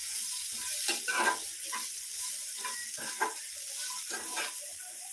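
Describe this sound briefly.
Cauliflower pieces frying in a pan with a steady sizzle, while a slotted spatula stirs the pieces and scrapes against the pan in irregular strokes.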